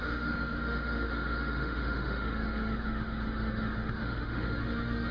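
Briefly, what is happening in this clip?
An engine running continuously.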